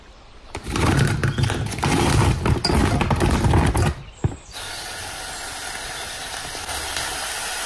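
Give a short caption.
Raspberries and sugar cooking in a stainless steel saucepan.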